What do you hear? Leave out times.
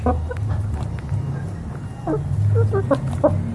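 Chickens clucking in short clusters while they feed.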